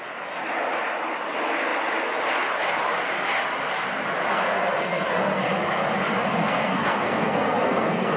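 Jet engines of a Southwest Boeing 737 running loud as it rolls down the runway: a steady, dense roar that builds over the first second and then holds.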